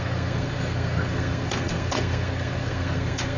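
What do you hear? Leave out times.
A short whistled note.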